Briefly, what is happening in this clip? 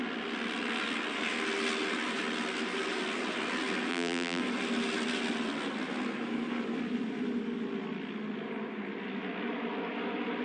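Several Japanese auto race motorcycles with 600cc twin-cylinder engines running at racing speed, their engine pitch rising and falling as the bikes come past.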